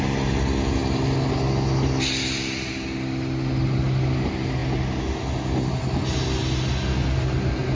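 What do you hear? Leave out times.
Chiltern Railways Class 168 diesel multiple unit pulling out and passing, its diesel engines running steadily under power.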